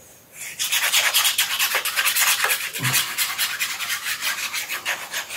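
Stiff paper card being rubbed or worked by hand in quick, scratchy, rhythmic strokes, about seven a second. The strokes start about half a second in and stop just before the end, with a soft thump about two and a half seconds in.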